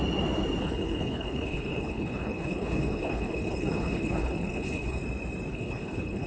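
R160A subway train moving along the platform: a steady heavy rumble and rattle of the cars with a high, steady whine over it that drops slightly in pitch about one and a half seconds in.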